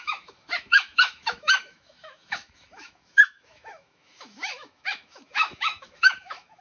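Small dog yapping, a rapid string of short, high-pitched yips that stops about a second before the end: play barking while it is wrestled with by hand.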